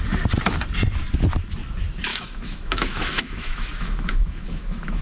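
Rope being fed through a kayak, handled with a few scrapes and knocks near the middle, over a steady low rumble.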